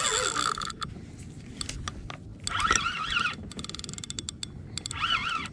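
Spinning reel being cranked in spurts, its gears giving a whine that wobbles up and down in pitch with each turn of the handle. Scattered light clicks in between.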